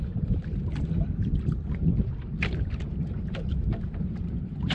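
Steady low rumble of wind and water around an outrigger fishing boat at sea, with scattered sharp clicks and taps, the loudest near the end.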